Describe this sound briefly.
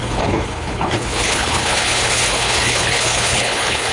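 2016 Hyundai Sonata's engine idling steadily.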